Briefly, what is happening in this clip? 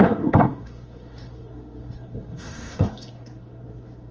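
Gaggia Classic Pro steam wand hissing in milk in a stainless steel pitcher.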